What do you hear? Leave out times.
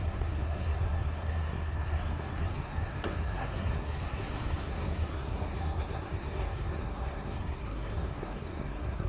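A steady, high, continuous drone of insects chirring, over a low steady hum.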